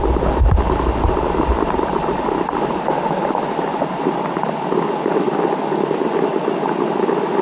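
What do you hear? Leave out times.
Underwater river sound picked up by a submerged camera.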